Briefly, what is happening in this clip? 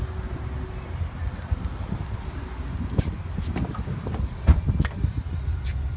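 Rear side door of a GMC Yukon Denali XL being unlatched and opened by hand: a few clicks.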